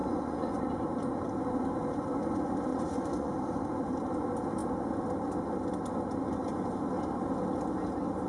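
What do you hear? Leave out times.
Steady cabin drone of an Airbus A320 in flight, its engines and the airflow heard from inside the passenger cabin as an even, unchanging rumble.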